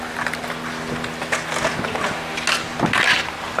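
A skateboard clatters loudly on concrete about three seconds in, after a few faint clicks of boards. A steady low hum runs underneath.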